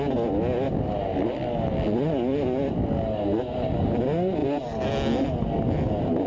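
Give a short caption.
Motocross dirt bike engine heard up close from a camera on the bike, revving up and dropping back again and again as the rider accelerates, shifts and backs off through the turns. The sound is muffled, with little above the engine's lower tones.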